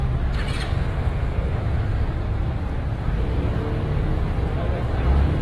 Walking in the market, Inside the market